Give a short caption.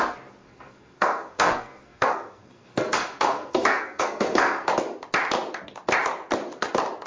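A slow clap by a small group.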